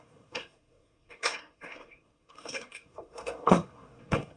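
Kitchen items knocked and set down on a countertop: a run of separate clacks and clatters, the loudest about three-quarters of the way in, then a dull thud just before the end.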